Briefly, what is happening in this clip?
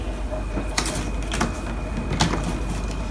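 Cardboard jigsaw puzzle pieces being slid and turned over on a tabletop by hand: scattered light clicks and taps.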